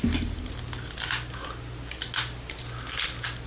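Foil trading-card pack wrapper crinkling and crackling in fits as it is handled and opened.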